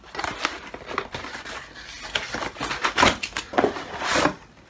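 Cardboard shipping box being opened by hand: irregular rustling and scraping of cardboard and paper labels, with louder tearing sounds about three seconds in and again just after four seconds, then stopping.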